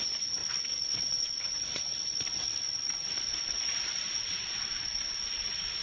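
Forest insects droning steadily on one high pitch, with a hiss beneath, and a few faint light snaps or rustles in the undergrowth.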